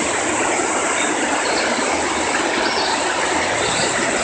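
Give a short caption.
Steady rushing outdoor noise under a gathering thunderstorm, with a constant high insect drone and a few faint bird chirps.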